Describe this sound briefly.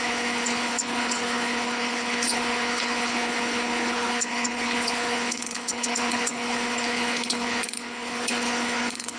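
Small metal spatula scraping and tapping on a fused quartz dish as palladium sponge powder is pushed into a ceramic crucible.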